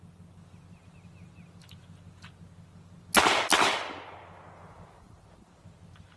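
Two quick shots from a Smith & Wesson M&P Shield 9mm pistol about three seconds in, a third of a second apart, each with a trailing echo.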